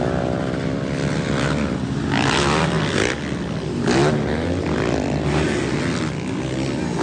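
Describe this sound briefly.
Motocross bike engines racing past, revving up and dropping off again and again as the riders work the throttle, several bikes overlapping.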